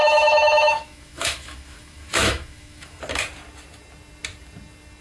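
Corded desk telephone ringing, stopping about a second in as it is answered. This is followed by a few clunks and knocks of the handset being lifted and handled, the loudest at about two and a half seconds.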